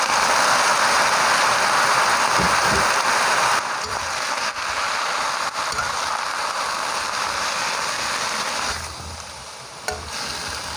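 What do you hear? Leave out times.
Stir-fry in hot oil in a steel wok, crackling and sizzling loudly.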